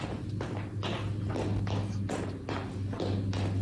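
Light footsteps and shoe taps of two people stepping and turning on a wooden floor, a few each second, over a steady low hum.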